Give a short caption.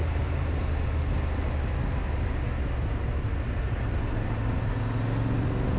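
Yamaha Ténéré 700's parallel-twin engine running while riding under way, its pitch slowly rising and falling with the throttle, over a steady rush of noise.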